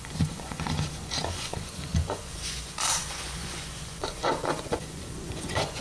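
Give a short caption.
Small tools and wires handled on a workbench as wires are soldered and screwed into a regulator board's screw terminal: scattered sharp clicks and taps.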